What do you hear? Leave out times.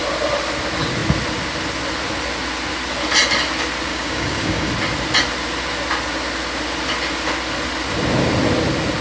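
Steady fan-like hum of equipment in a small control room.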